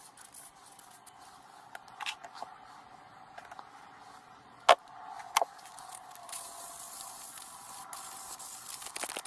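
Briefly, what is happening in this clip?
Hand-sanding a carved poplar lure blank with a sanding sponge.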